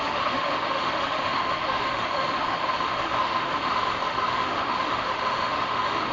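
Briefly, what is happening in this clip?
Starter motor cranking a Jaguar E-type's XK straight-six engine with its spark plugs out.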